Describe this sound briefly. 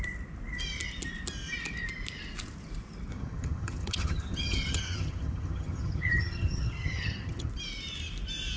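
Blue jays calling over and over, in short runs of a few calls each.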